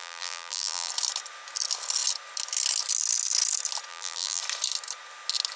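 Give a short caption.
Small screwdriver turning screws into the plastic case of an HP-97 calculator, making irregular scratchy clicks and scraping.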